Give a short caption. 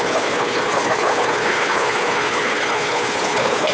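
Aquarium pump humming steadily under a hiss of moving water, with scattered small clicks.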